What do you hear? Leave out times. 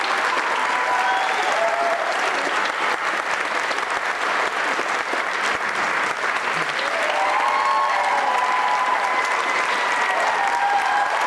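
Theatre audience applauding steadily through a curtain call, with voices calling out and cheering now and then over the clapping.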